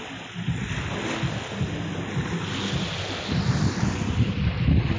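Small waves washing up and breaking on a pebbly shore, with wind buffeting the microphone, gustier in the second half.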